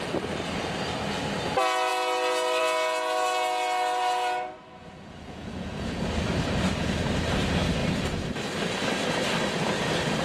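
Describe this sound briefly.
A Nathan K3LA three-chime air horn on a BNSF GP39-2 locomotive sounds the grade-crossing signal: long, long, short, long, over the engine rumble of the approaching Geeps. After the last blast the locomotives pass, and the tank cars roll by with a steady clatter of wheels on the rails.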